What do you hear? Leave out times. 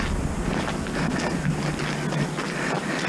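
Footsteps of people walking on an unpaved earth and gravel path, a run of irregular steps.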